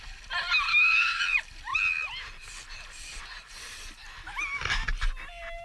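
A boy's high-pitched wordless yelps and shrieks in cold lake water, with water splashing around him. A louder low thump comes about five seconds in.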